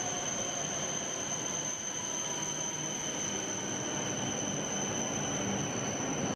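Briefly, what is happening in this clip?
A shinkansen bullet train pulling in along an underground platform, with a steady high-pitched squeal over its rumble.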